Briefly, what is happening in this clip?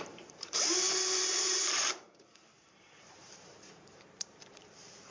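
Cordless drill-driver running in four short bursts at a steady pitch, turning screws in the sheet-metal panels of an air-conditioning unit.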